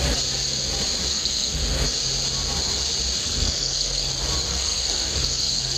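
Steady background hiss with a low hum underneath, even throughout, with no distinct event standing out.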